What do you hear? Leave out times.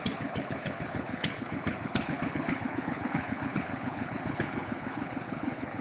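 Horizontal single-cylinder diesel engine of a home-built công nông farm truck running steadily as the bare chassis is driven, with a rapid, even chugging pulse throughout.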